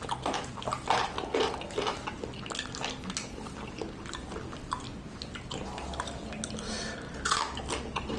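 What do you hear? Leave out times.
Close-miked mouth sounds of a person biting and chewing fried chicken smothered in chilli sambal: wet, sticky chewing with many irregular sharp smacks and clicks.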